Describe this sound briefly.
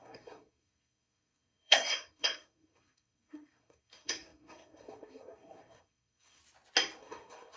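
Boar's hair shaving brush working wet shaving soap into lather in its container: a soft wet swishing broken by sharp clinks and knocks of the brush against the container, about seven of them at irregular intervals. The lather is still thin and frothy from too much water in the brush.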